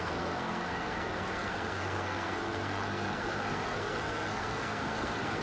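Engine of a 602 cc dirt-track race car running hard, heard loud and steady from the onboard camera, mixed with road and gravel noise from the dirt track.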